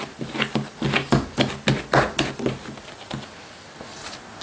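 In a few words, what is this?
plastic wrap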